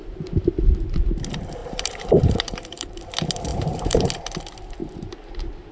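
Underwater sound picked up through a camera's waterproof housing: irregular low thumps and rumble from the diver's movement, with a scatter of sharp clicks in the middle. The loudest knock comes a little over two seconds in.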